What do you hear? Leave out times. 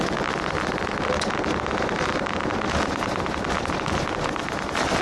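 Highway coach heard from inside while under way: a steady rumble of engine and road noise, overlaid with a dense, rapid crackle.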